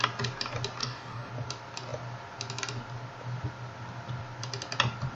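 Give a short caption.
Computer keyboard keys and mouse buttons clicking in irregular bursts of quick taps, with pauses between, over a steady low hum.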